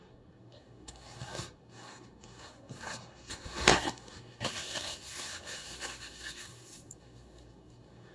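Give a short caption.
Paper butter wrapper crinkling and rustling, with scattered light clicks, as a stick of butter is unwrapped and set into a stainless steel mixing bowl.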